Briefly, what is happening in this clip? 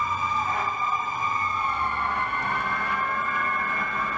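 Fire apparatus sirens wailing as the trucks respond.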